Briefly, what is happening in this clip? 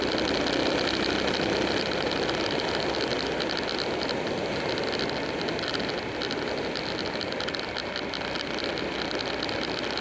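Buell 1125R's 1125 cc V-twin engine running as the motorcycle rides along, mixed with the rush of wind and road noise.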